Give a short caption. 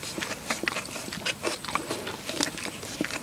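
Dog licking out a plastic cream pot.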